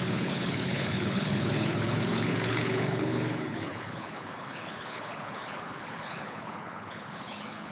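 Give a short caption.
A motor vehicle driving past.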